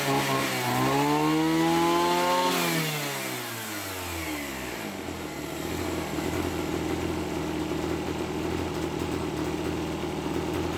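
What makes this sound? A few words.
brush cutter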